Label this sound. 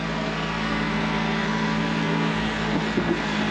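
machine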